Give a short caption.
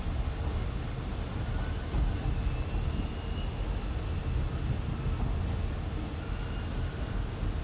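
Kominato Railway diesel railcar running along the line, heard from inside the passenger cabin: a steady, loud rumble of engine and wheels on the rails.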